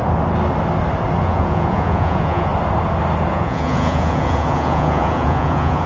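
Steady background rumble with a low motor hum, of the kind that distant vehicle traffic makes. A faint high hiss joins about two-thirds of the way through.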